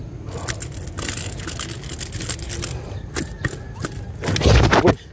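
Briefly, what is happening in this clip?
Footsteps and scuffing on a muddy, stony riverbank: an irregular run of crunches and clicks.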